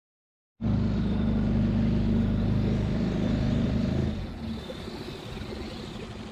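Small outboard motor on a fishing skiff running under way, its steady drone cutting in suddenly about half a second in. A little past the middle it drops in level and the engine note weakens, as when the throttle is eased back.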